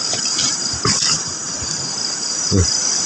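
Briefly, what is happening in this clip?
Night insects chirring in a steady, high chorus.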